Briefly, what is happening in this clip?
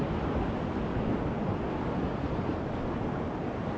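Whitewater river rapids rushing and churning close around a kayak, a steady dense wash of moving water.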